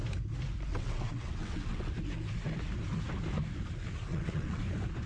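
MS Energy X10 electric scooter riding over a rough, leaf-covered dirt trail: a steady rumble of tyres and rattling frame, with wind buffeting the microphone.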